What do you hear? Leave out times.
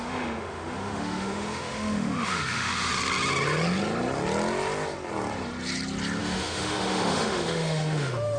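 Car doing donuts.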